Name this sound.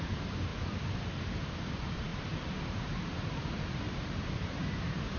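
river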